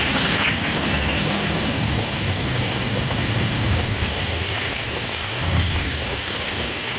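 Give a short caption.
Hot stones hissing and sizzling in water inside a plastic bag: stone boiling, the rocks' heat turning water to steam.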